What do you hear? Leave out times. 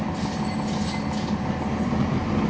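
On-board sound of a 2011 NABI 40-SFW transit bus with its Cummins ISL9 diesel engine running steadily.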